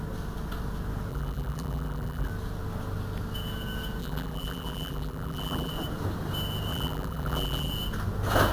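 Bombardier Flexity Outlook tram standing at a stop with its equipment humming steadily. About three seconds in, its door warning sounds five high beeps, roughly one a second, typical of the signal before the doors close. A short loud rush of noise follows near the end.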